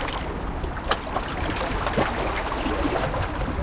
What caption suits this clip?
Baltic sea Tallinn 21.01 3
Recorded Tascam DR44WL at winter morning near baltic sea
Winter, Beach